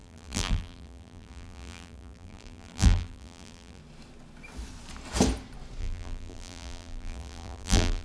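Four dull thuds a couple of seconds apart: an Argus monitor lizard shaking a quail chick held in its jaws and knocking it against the floor of a plastic tub.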